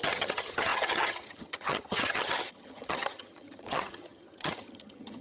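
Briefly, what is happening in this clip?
Repeated sharp blows of a hatchet striking something on the ground.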